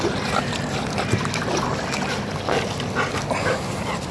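Yellow Labrador retriever giving several short whimpers as it climbs out of the water onto the bank.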